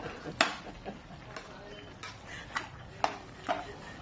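Metal ladle clicking and scraping against a metal pan while a thick jackfruit stew is stirred: about seven sharp, irregularly spaced taps.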